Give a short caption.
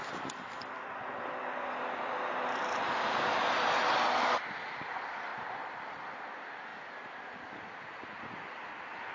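Road traffic.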